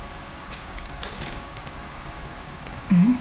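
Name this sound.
plastic parts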